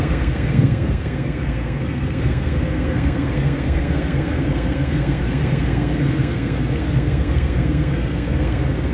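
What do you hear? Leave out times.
Car driving on a city street, heard from inside the cabin: a steady low drone of engine and tyre noise.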